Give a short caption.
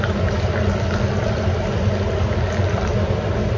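A milky hot drink poured in a thin stream from a metal pot into a ceramic cup, a steady trickle over a low hum, with a few faint small ticks.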